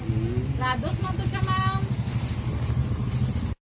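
Steady low rumble of a vehicle engine running nearby, with faint voices in the first half. The sound drops out abruptly just before the end.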